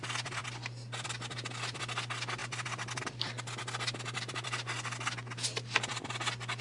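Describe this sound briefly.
Felt-tip marker scratching across card stock in short, irregular strokes as a note is handwritten, over a steady low hum.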